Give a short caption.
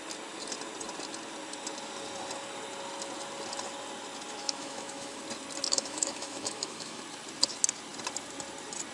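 Underwater sound inside a crab pot on the sea floor: a steady low hum with scattered sharp clicks and crackles. The clicks come in small clusters.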